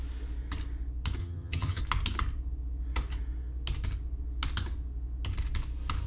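Typing on a computer keyboard: irregular keystroke clicks, some in quick runs, as a search term is entered.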